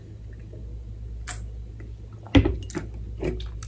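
A man swallowing a drink from a glass mug: quiet gulps with a few faint clicks, then a short, louder mouth sound about two and a half seconds in.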